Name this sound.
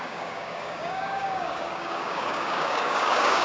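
waves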